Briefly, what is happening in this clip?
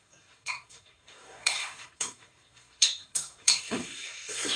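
Metal chopsticks clicking and clinking against ceramic bowls, with a few short bouts of noodles being slurped.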